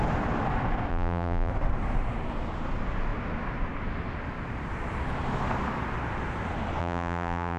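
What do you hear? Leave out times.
Road traffic.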